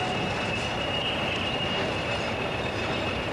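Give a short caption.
Preserved Class 20 diesel locomotive 20166 and D7535 running light engine as they approach, a steady diesel rumble with a steady high-pitched squeal throughout.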